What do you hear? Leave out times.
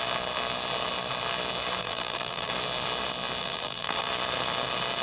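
AC TIG welding arc on 2 mm AMg aluminium sheet at about 44 amps.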